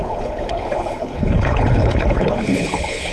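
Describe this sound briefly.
Scuba diver breathing through a regulator underwater.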